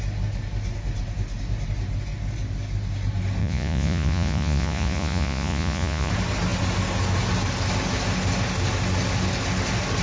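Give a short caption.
1966 Chevrolet Chevelle engine idling steadily.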